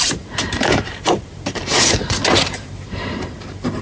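Scissors snipping through a sheet of marbled paper: about five short, faint cuts in the first three seconds, the loudest about two and a half seconds in.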